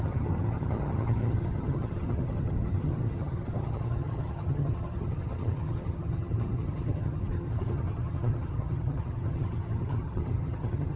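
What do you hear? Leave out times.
Steady low rumble of a moving passenger train, heard from inside the carriage as it runs along the rails.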